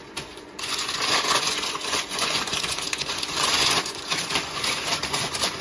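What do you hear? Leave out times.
White packing paper rustling and crinkling as an item is unwrapped, with scattered small clicks and taps from handling.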